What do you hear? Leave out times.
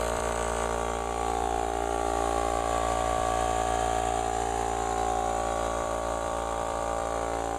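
Craftsman 1.5 hp, 3-gallon air compressor's motor and pump running steadily at a loud, even pitch, filling the tank as the pressure builds.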